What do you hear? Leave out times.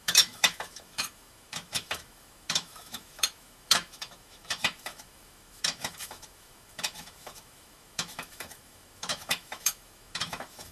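Metal hand tools and engine parts clicking and clinking as the engine is taken apart: a steady run of irregular sharp metallic clicks.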